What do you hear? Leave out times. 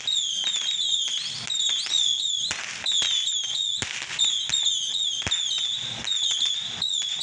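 Firecrackers going off in fast, dense cracking, with repeated high whistling tones that fall in pitch over them.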